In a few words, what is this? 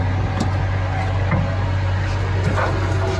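machine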